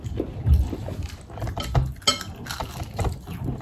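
Light clatter of dishes and cutlery being handled while eating: scattered small taps and clicks, with one sharper click a little past halfway.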